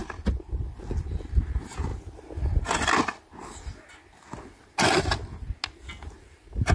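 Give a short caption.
Pickaxe and shovel digging into dry, stony earth.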